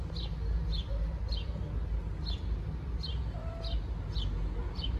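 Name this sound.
kitten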